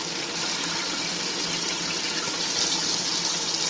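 Chicken and tomato masala cooking in a large aluminium pot on a gas stove: a steady, even hiss of sizzling liquid.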